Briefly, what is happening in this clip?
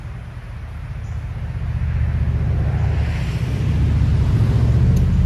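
A motor vehicle passing.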